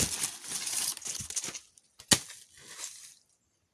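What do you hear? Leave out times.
Long-handled digging tool scraping and crunching into dry soil and dead leaves in uneven strokes.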